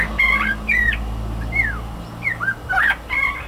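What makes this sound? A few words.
zebra dove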